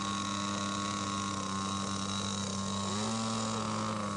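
Small engine of a radio-controlled flying lawn mower running steadily at idle, with a brief rise in pitch about three seconds in as the throttle is nudged.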